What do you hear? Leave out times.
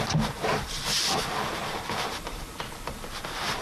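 PVC pipe being glued: a cement dauber scrubbed on the pipe and fitting with a few light knocks.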